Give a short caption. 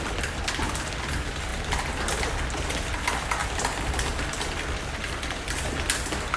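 Steady rain falling.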